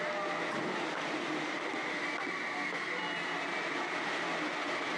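Steady running noise inside the motor car of a JR East E233-series electric train, heard from inside the cabin, with a few sharp clicks, the loudest about two and a half seconds in.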